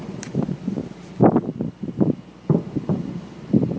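Wind buffeting a phone microphone on a ship's deck in irregular gusts, the strongest about one and a half seconds in.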